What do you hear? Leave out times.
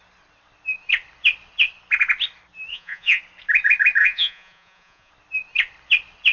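Bird chirping.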